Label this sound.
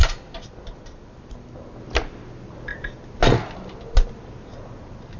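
gravel in pan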